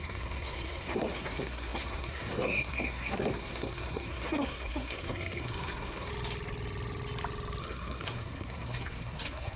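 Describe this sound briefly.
Small motor of a miniature sunflower-seed oil press running steadily with a constant hum.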